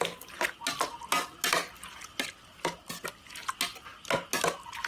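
A metal spoon stirring sliced pods in a metal pot, clinking and scraping against the pot's wall with irregular sharp clinks, a few a second.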